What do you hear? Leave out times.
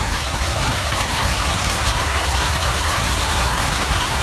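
Steady rush of running water.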